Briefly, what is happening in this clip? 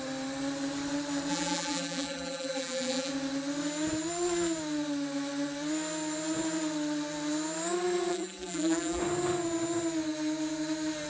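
QAV250 miniquad's electric motors and propellers buzzing, picked up by the camera mounted on the quad, the pitch sliding up and down as the throttle changes, with a steady high whine above it.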